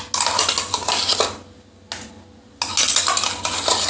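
A steel spoon scraping and clinking inside a steel mixer-grinder jar as mustard paste is scooped out, in two short bursts of rapid metallic scraping.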